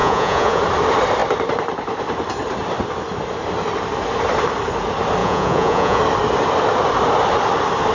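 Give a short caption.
A WDP-4 diesel locomotive sounds a short horn blast.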